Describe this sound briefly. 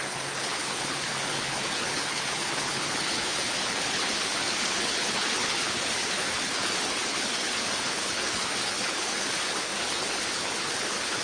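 Heavy rain pouring steadily onto pavement and parked cars: a dense, even hiss that holds at one level throughout.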